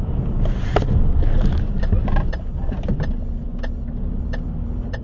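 Truck engine and road rumble heard inside the cab, with a sharp knock about a second in and then an even ticking about twice a second.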